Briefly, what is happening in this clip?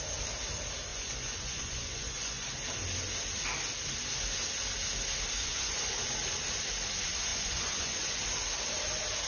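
Pressure cooker hissing steam from its weight valve on the lid, growing steadily louder as pressure builds toward a whistle.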